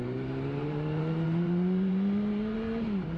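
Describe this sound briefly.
Sport motorcycle engine accelerating away from a stop.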